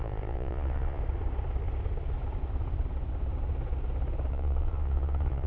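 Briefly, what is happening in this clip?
Helicopter's rotor and turbine engines running close by.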